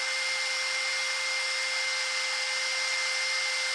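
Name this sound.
drill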